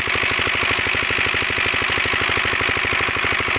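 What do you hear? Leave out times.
A shallow tube-well pump's single-cylinder diesel engine running steadily with even beats. Water gushes from the pump's outlet pipe and splashes into a trough.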